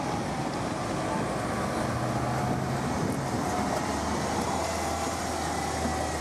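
City transit buses driving past close by and pulling away through an intersection, their engines running under steady street traffic noise, with a low engine hum settling in about halfway through.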